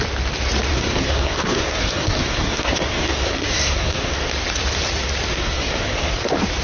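Light rain pattering in the forest, with scattered drops ticking and one sharper tap near the end.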